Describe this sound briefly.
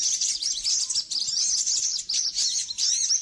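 A dense, unbroken chorus of high, rapid chirps from many small birds calling agitatedly together. It is a bird-lure recording made to draw small wild birds such as konin.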